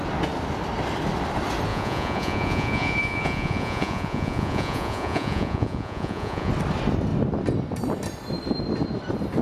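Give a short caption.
Freight cars of a slow-moving Union Pacific train rolling past: a steady rumble of wheels on the rails, with several brief high-pitched wheel squeals.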